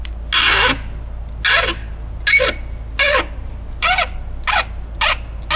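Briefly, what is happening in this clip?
Strands of rattan cane being pulled through a woven cane chair seat: a run of dry scraping strokes, some quick and some drawn out.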